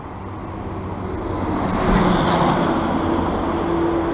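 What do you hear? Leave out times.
School bus crossing a road bridge.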